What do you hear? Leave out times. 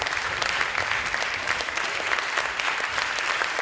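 Audience applauding in dense, steady clapping.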